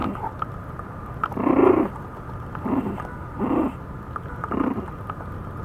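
Maltese puppy vocalising in five short cries about a second apart, asking for attention.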